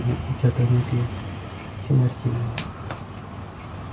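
An insect, most likely a cricket, chirping in a fast, even, high-pitched pulse throughout, under a low male voice that mumbles briefly in the first second and again about two seconds in.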